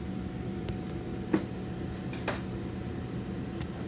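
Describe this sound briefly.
Steady low machine hum of restaurant kitchen equipment, with a few light knocks and clicks scattered through it.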